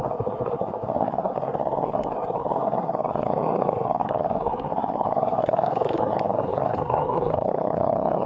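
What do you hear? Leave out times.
A car driving: steady engine and road noise.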